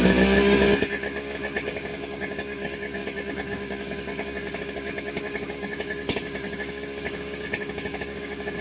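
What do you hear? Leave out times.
A two-stroke grass cutter (brush cutter) engine catching on the pull-start.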